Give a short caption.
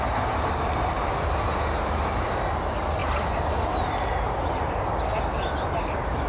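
Thin high whine of a 64 mm electric ducted fan on a model jet flying at a distance.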